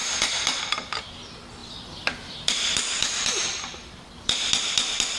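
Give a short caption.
Hammer tapping a seal-removal tool into the groove at the head gland of a John Deere loader's hydraulic curl cylinder, steel on steel.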